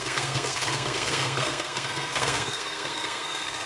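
Electric hand mixer running steadily, its beaters whirring through thick egg-and-creamed-shortening cake batter in a stainless steel bowl, with a constant low motor hum under the whir.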